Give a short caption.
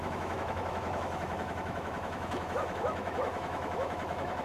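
A small sailboat's engine running steadily at low revs while motoring in slowly to drop anchor again.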